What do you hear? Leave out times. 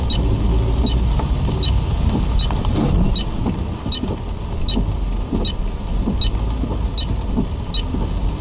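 Car cabin on the move over wet road in rain.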